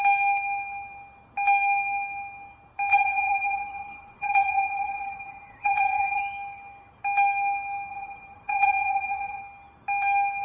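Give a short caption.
Railway level-crossing warning bell ringing with the barriers down.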